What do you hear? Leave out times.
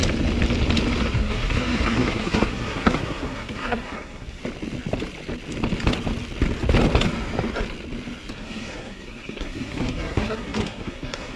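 Mountain bike ridden over rocky singletrack: tyres and bike knocking and rattling over stones under a low wind rumble on the microphone.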